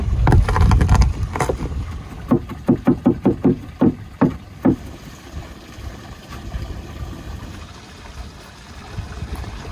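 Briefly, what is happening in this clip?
Kitchen knife chopping on a wooden cutting board.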